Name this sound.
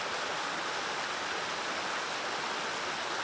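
stream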